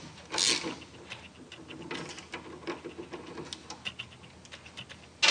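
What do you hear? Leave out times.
Hand tools working a nylock nut off a motorcycle's brake arm: scattered metallic clicks of a ratchet and wrench.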